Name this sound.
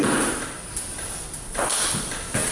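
kick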